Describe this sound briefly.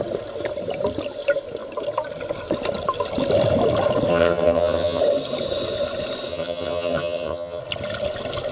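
Scuba diver breathing through a regulator underwater: a drawn inhale.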